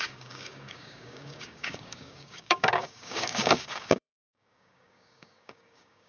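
Rustling and scraping handling noise, with a run of loud scrapes just before it cuts off abruptly about three and a half seconds in; then faint room tone with a couple of light clicks.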